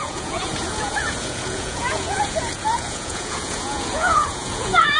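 Water spraying from splash-pad jets in a steady hiss, under the chatter and calls of children playing. About four and a half seconds in, a child's high shout rises above it.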